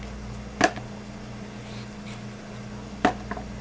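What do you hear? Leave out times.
Stainless melon baller scooping balls out of a halved melon, heard as a dozen or so sharp clicks and taps at irregular intervals as the scoop knocks the melon and the balls land in a plastic tub. Under it runs a steady low hum.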